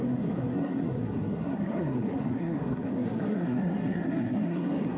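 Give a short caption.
Cabin noise of an Airbus A321-231's IAE V2500 turbofan engines at takeoff thrust through the takeoff roll and lift-off.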